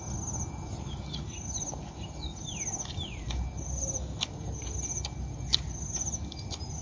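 An insect chirps steadily outdoors in short pulsed bursts about once a second. A few quick falling bird calls come in the middle, and two sharp clicks stand out over soft handling noise as cooked frog is torn apart by hand.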